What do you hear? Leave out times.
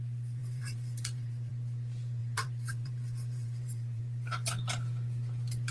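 Tape and sublimation paper being handled as they are wrapped tightly around a tumbler.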